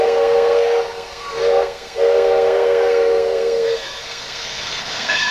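Steam locomotive whistle blowing three blasts, long, short, then long, followed by a softer hiss of steam.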